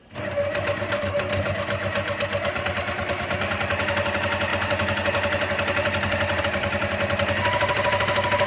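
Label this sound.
sewing machine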